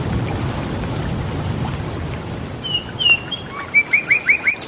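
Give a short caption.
A songbird singing two short phrases.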